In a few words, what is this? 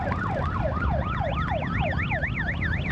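siren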